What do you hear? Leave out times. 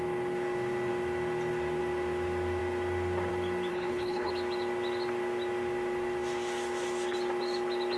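Steady electrical hum of an egg incubator.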